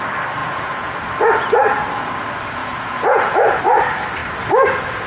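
A dog barking six short barks in three groups: two, then three, then a single one. A steady background noise of the approaching train runs under them.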